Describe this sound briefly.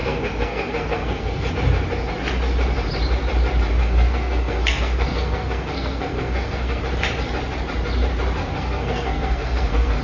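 Grooming scissors snipping fur at a dog's paw.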